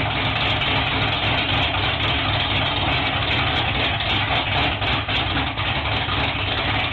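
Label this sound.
car engine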